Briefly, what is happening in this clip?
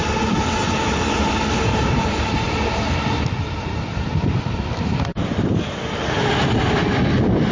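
A Sydney Trains M set (Millennium) double-deck electric train approaching and passing, its traction motors giving a steady whine of several pitches over the rumble of the wheels.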